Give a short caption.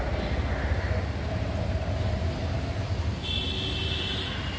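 Steady low rumble of outdoor urban background noise.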